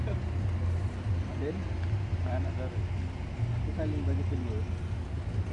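People talking faintly over a steady low rumble.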